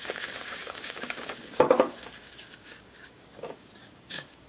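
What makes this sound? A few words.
paper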